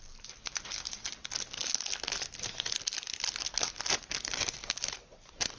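Foil wrapper of a Yu-Gi-Oh booster pack being torn open and crinkled by hand, a dense crackling that goes on for about five seconds and dies down near the end.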